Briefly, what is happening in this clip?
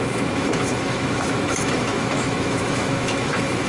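Small metal scraper working excess paraffin wax off the sides of a plastic tissue-cassette block.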